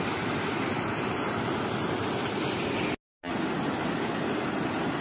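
Floodwater pouring over a concrete dam spillway, a steady rushing noise from water spilling across the full crest after heavy rain. The sound cuts out completely for a fraction of a second a little past three seconds in.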